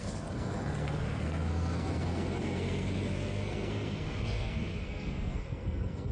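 A car driving past, its low engine hum building to a peak about one and a half seconds in and then fading away.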